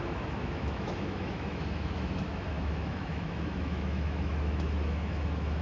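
Steady outdoor city background noise: a low rumble with a few faint ticks, with no single clear source.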